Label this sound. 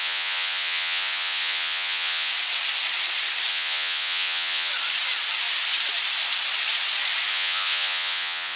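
fountain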